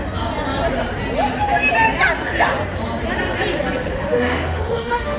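Background chatter of several people talking at once, their voices overlapping.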